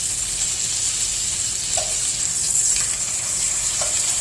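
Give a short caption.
Thin-cut chicken breasts sizzling in olive oil in a skillet as they brown: a steady, even hiss.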